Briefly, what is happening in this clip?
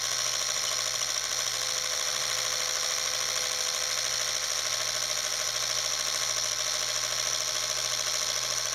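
Film projector running: a steady, unchanging mechanical whirr of the motor and film transport.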